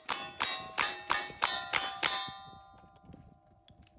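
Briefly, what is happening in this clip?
Gunshots fired at steel plate targets in a cowboy action shooting stage.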